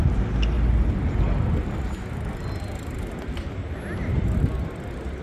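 Outdoor city ambience: a low, uneven rumble, loudest in the first second or so, with faint voices of people passing.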